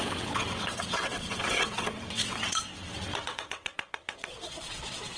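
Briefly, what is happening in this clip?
Metal tools and parts clinking and knocking as they are handled.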